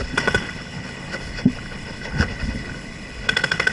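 Paintball marker firing in rapid strings of pops: a short burst of about four shots just after the start, then a faster, louder burst of about eight shots in the last half-second.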